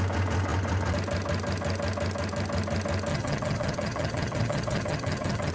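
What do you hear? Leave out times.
Vintage stationary engines running steadily, each with a fast, even mechanical knocking beat and valve-gear clatter.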